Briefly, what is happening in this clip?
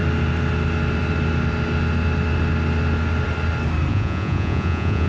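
Asphalt paver's diesel engine running steadily, with a steady high whine over its low hum while the hydraulic screed is drawn in.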